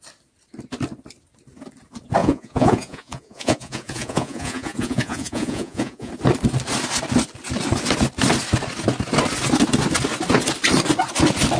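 Irregular scrapes, taps and rustles of a cardboard box being slit open with a utility knife and its flaps pulled back, with plastic wrapping crinkling near the end.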